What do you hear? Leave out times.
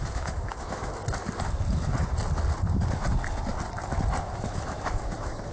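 A horse's hooves beating on arena sand as it lopes under saddle.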